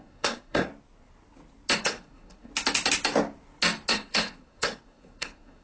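Electric door lock's solenoid latch mechanism clacking: more than a dozen sharp metallic clicks, irregularly spaced with a quick run of them about halfway through, as the lock is powered and its latch snaps and is worked back. The freshly cleaned and oiled mechanism now moves freely.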